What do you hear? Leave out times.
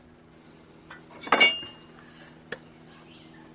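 Light metallic clicks of pliers working spring pinch clamps on a golf cart fuel hose: a few separate clicks.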